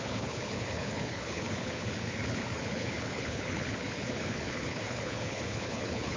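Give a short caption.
Steady outdoor background noise: an even rushing hiss at a constant level, with no distinct events.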